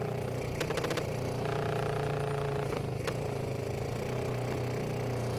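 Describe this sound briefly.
Loud open-exhaust 'sleep engine' drag-build motorcycle running hard under the rider.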